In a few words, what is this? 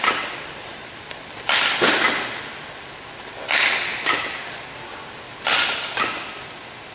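badminton racket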